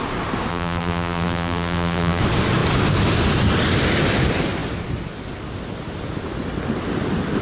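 Ocean surf: the rushing wash of a breaking wave swells to a peak about four seconds in, then falls away suddenly to a lower, steady wash.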